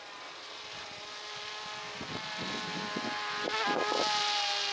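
Small electric motor and propeller of a Wild Hawk RC glider whining overhead, growing louder as the plane approaches, its pitch dipping slightly as it passes about four seconds in. Wind buffets the microphone with a few sharp thumps around the middle.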